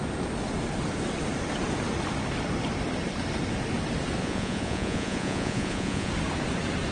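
Steady rush of water pouring through a concrete spillway's gates, mixed with wind buffeting the microphone; an even, unbroken noise that is heaviest in the low end.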